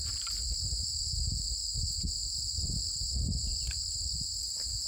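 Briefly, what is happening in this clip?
Steady chorus of insects shrilling in two unbroken high-pitched bands.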